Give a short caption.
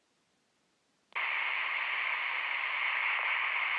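Motorola M-120 VHF mobile radio's squelch opening on a repeater carrier with no voice on it.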